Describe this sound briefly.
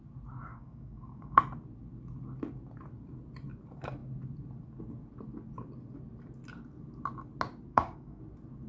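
Close-up crunchy biting and chewing of a lump of white chalk. Irregular sharp crunches run over a faint low hum.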